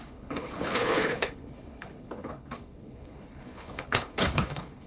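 Plastic bag of nuts being handled and crinkled, with sharp clicks and a rustling stretch about half a second in, then a couple of knocks with a dull thud about four seconds in.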